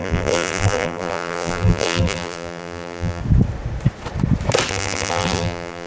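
Airsoft electric gun (AEG) firing three short bursts, each opening with a sharp crack; the first and last run on into a quick rattle of shots.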